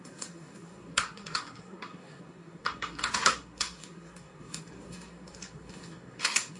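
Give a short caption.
Irregular sharp clicks and knocks of metal camera-support hardware being handled: quick-release plates and clamps snapping onto and off tripod heads, and parts being set down, over a low steady hum.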